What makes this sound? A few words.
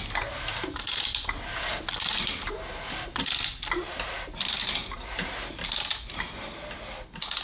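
ratchet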